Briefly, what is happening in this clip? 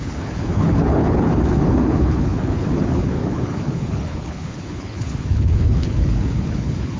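Summer thunderstorm: a loud, uneven low rumble that swells and fades several times.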